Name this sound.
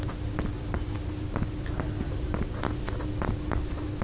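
touchscreen taps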